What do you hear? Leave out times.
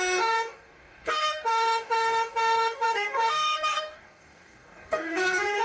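A truck's multi-trumpet air horn set (pressure horn) playing tunes: loud horn notes stepping from pitch to pitch, with quick rising slides, in several runs separated by short gaps.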